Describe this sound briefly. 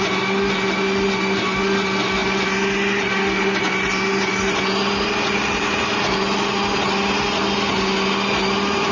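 Electric blender running steadily at one speed, puréeing peeled garlic with corn oil and lemon juice into a thick paste.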